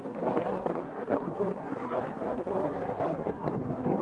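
Strong, gusty wind blasting across the microphone: a loud, continuous rush that rises and falls with the gusts.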